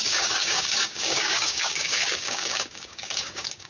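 Clear plastic packaging bag being crinkled and torn open by hand, in irregular rustles that fade out about two and a half seconds in.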